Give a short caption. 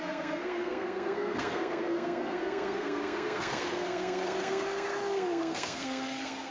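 Hillclimb race cars going up the course one after another, engines revving hard with the pitch climbing and dropping at each gear change.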